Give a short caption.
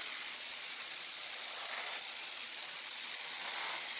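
High-pressure washer spraying moss off roof tiles: a loud, steady hiss of the water jet over the pump motor's steady hum.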